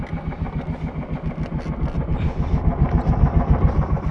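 Small boat engine of a motorized outrigger banca running steadily, with a rapid, even putter.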